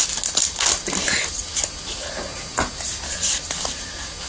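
Foil Pokémon booster pack crinkling as it is opened, with a quick run of crackles at first, then quieter handling of the cards and one sharp tap a little under three seconds in.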